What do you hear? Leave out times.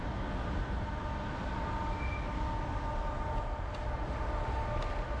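Steady wind and road rumble from a moving bicycle, picked up by a camera riding on the bike, with faint steady whining tones above it.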